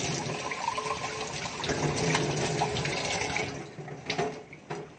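Water running from a tap, stopping a little over halfway through, followed by a few light clicks.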